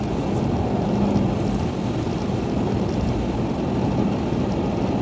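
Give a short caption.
Steady rumble of tyres and engine heard from inside a car driving at highway speed on a partly wet road.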